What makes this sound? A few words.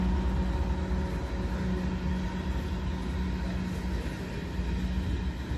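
freight train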